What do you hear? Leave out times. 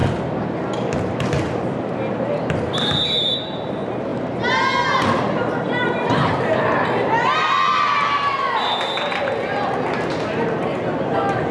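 Volleyball being struck and bouncing on a hardwood court in a reverberant gym, over steady crowd chatter.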